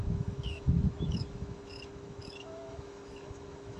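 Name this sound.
wind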